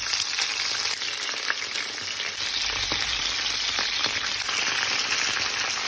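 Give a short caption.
Beef cubes and sliced onions sizzling steadily in a nonstick frying pan.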